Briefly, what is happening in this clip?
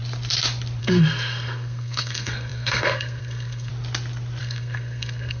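Cooked lobster tail shell cracking and crunching as it is broken open by hand to pull the meat out.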